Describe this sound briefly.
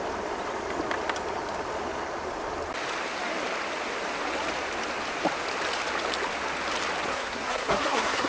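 Water rushing and sloshing steadily, with small splashes and clicks scattered through it. The sound changes abruptly a few times.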